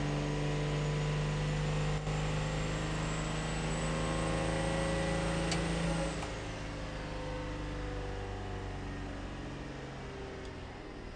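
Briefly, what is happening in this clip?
Turbocharged 12-valve Cummins diesel pulling under full load on a chassis dyno in third gear.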